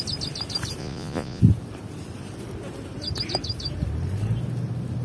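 A small bird calling outdoors: two quick runs of about eight short, high chirps, one near the start and one about three and a half seconds in. A single low thump about one and a half seconds in, and a faint low hum in the second half.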